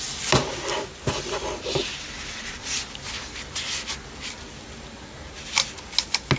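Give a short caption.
Handling noise from a plastic Bluetooth selfie stick tripod: scattered sharp clicks and rubbing as its phone clamp and body are worked by hand.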